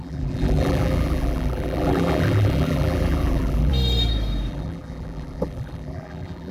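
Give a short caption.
2024 Maruti Suzuki Dzire's 1.2-litre three-cylinder petrol engine, heard from inside the cabin, revved while the car stands still.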